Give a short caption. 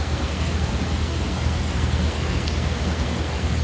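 Steady low hum and hiss of room noise, with a few faint ticks.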